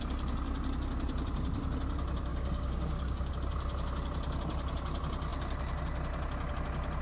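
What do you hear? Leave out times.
Iveco EuroCargo 90E18 truck's diesel engine idling steadily.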